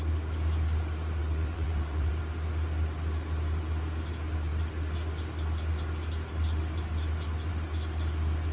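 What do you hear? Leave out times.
A steady low mechanical hum.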